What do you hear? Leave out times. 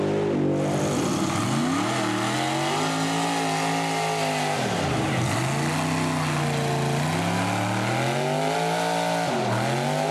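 Mud truck engine held at high revs, a steady note with a couple of brief dips, as the truck churns through deep mud.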